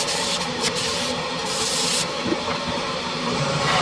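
Wood lathe running while a turning tool cuts the spinning cherry wood, giving a high, even scraping noise that drops away about two seconds in, leaving the lathe's quieter running.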